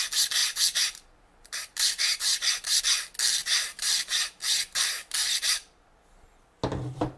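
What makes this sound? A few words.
file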